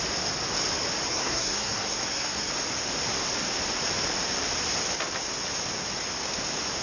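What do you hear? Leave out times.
Whitewater rapid rushing steadily over and around boulders, a loud, unbroken roar of water.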